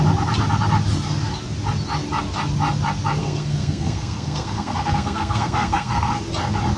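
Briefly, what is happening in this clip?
Graphite pencil shading on paper: rapid, rhythmic back-and-forth scratching strokes, with short pauses when the pencil lifts.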